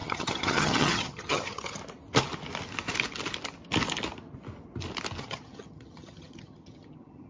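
Clear plastic bags filled with small building-kit pieces crinkling as they are handled and shuffled on a table, with sharp crackles throughout. The crinkling dies down near the end.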